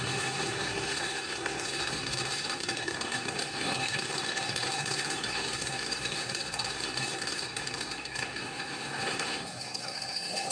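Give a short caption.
A milling machine's spindle runs with a twist drill boring into the steel top plate of a welded water-cooling box.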